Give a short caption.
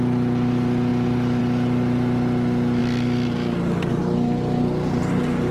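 Husqvarna walk-behind lawn mower's Honda engine running steadily at full speed while cutting grass, a speed the repairer thinks may be just a little quick.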